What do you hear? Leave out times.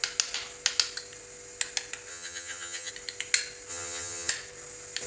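Steel spoon clinking and tapping against a small bowl while stirring a thick mayonnaise-and-sauce dip.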